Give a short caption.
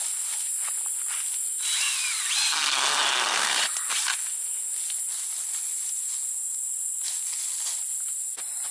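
A handheld power drill with an auger bit boring holes into garden soil, in two short runs.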